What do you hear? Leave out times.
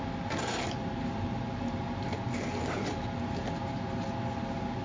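Cardboard shipping box being opened and its plastic packaging handled: scattered rustles, scrapes and sharp clicks, over a steady hum.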